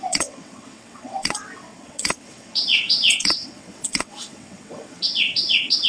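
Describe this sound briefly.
About six sharp computer mouse clicks.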